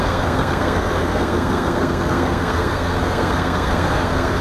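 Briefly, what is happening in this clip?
Steady rush of airflow over the onboard microphone of a radio-controlled model plane in flight, with the faint hum of its motor and propeller underneath, its pitch shifting a little.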